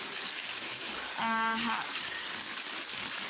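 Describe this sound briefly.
Clear plastic packet crinkling and rustling as it is handled and torn open by hand.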